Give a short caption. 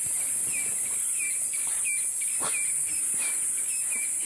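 Natural bush ambience: a steady high-pitched hiss.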